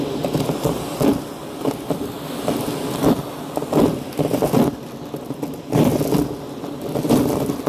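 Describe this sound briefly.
Vacuum cleaner running over a rug, its motor drone steady.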